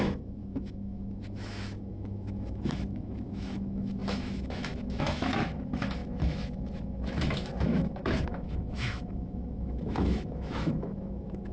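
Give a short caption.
Plastic laundry basket and laundry being handled at a top-loading washing machine: irregular knocks, thunks and short rustles, over a steady low hum.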